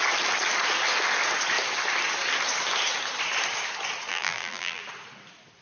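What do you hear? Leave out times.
Audience applauding, loud and steady.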